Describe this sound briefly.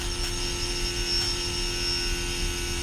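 Small tape drive motor running on a pulsed trigger circuit, giving a steady electrical hum with a faint high whine while it charges a dead battery.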